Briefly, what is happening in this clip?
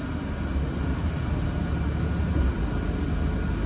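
Transit bus under way, heard from inside the cabin: a steady low engine and road rumble, with a faint whine that slides slowly in pitch as the speed changes.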